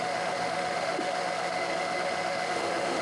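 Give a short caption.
Milling machine spindle running at a steady speed with a drill bit in it, a constant whine over the machine noise.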